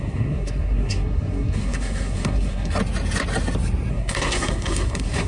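A person eating: small mouth clicks and chewing, one sharp click about three and a half seconds in, then crinkling and rustling of a takeout container from about four seconds in, over a steady low rumble.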